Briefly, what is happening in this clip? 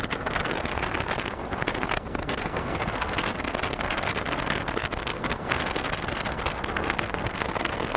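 Steady rush of wind over the onboard camera's microphone on a Talon FPV model plane in flight, loud and unbroken.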